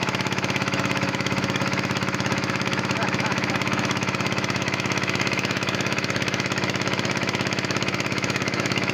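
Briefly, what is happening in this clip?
Stationary tubewell pump engine catching and speeding up.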